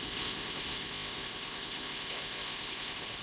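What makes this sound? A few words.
frying food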